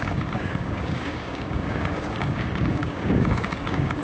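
Wind buffeting the microphone over a rough rumble and rattle of riding along a dirt trail, with scattered knocks and a louder thump from a bump a little over three seconds in.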